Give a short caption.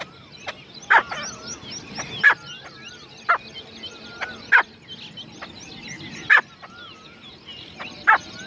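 Female grey francolin calling.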